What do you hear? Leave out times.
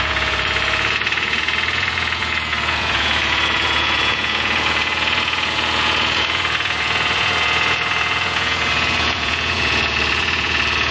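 2005 Subaru Impreza 2.5RS flat-four engine running with a rod knock, caused by a worn number-one connecting-rod bearing that a teardown later confirmed.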